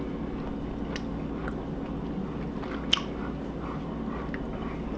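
A person chewing a bite of smoked rabbit meat: soft, wet mouth clicks, one sharper click about three seconds in, over a steady low hum.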